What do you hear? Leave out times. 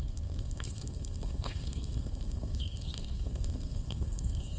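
Wood fire in a fireplace crackling over a low steady rumble, with scattered clicks and a few sharp pops standing out.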